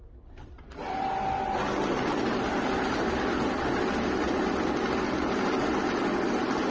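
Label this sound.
money counter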